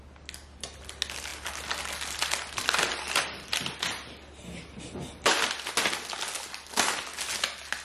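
Crinkly plastic wrapping crackling as it is pulled off a tray of cookies: a dense run of crackles starting about half a second in, loudest past the middle.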